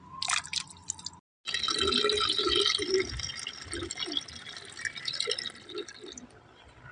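Water splashing and dripping, loudest a couple of seconds in and thinning out afterwards. There is a short break in the sound about one and a half seconds in.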